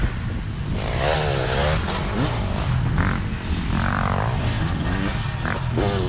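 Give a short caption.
Motocross bike engines revving hard out on the track, their pitch climbing and dropping again and again as the throttle opens and closes and the gears change.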